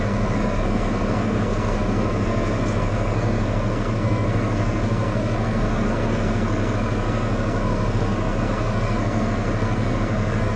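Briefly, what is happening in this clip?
Diamond DA40 light aircraft's engine and propeller droning steadily in flight, heard inside the cockpit, with a constant low hum that does not change.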